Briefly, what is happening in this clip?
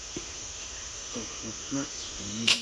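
Irregular rustling and crackling of dry leaf litter and brush being stepped on and handled.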